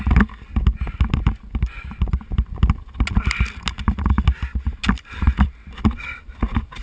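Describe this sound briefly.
Ice climber's gear and clothing close to a head-mounted camera: irregular scraping, knocking and rustling as ice tools, crampons and rope work against the ice.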